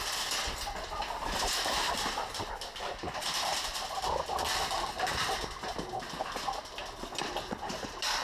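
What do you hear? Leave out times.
A welded-wire cage trap holding a feral hog being dragged over grass and dirt: irregular scraping and rattling of the metal panels in uneven bursts.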